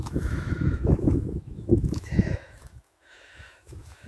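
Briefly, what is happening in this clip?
Wind gusting on the microphone in three long rumbling surges, with footsteps on grass and rough ground between them.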